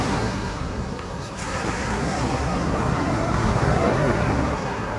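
Ocean surf washing on the beach in a steady rush that eases and builds again, with wind on the microphone.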